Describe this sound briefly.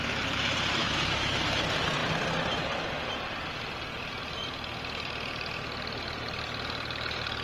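Engines of a procession of vintage farm tractors running as they drive past one after another, the sound swelling as each tractor comes close, with engine pitch sliding as they go by.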